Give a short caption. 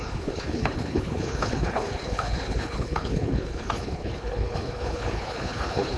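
Sumitomo SH210 hydraulic excavator's diesel engine running under load as it digs and lifts a bucket of dirt: a steady low rumble with scattered short knocks.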